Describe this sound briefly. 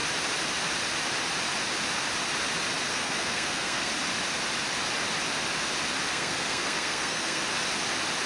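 Brooks Falls, a wide river waterfall, rushing steadily: a constant, even wash of falling white water with no breaks.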